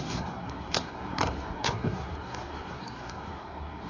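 Homemade slime being kneaded and stretched by hand on a tabletop: a scattering of short sticky clicks and small pops during the first two seconds or so, then quieter.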